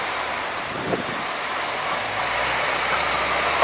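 Snowplow truck approaching with its V-plow blade down in the snow: a steady rushing noise of engine, tyres and blade that grows slowly louder as it nears.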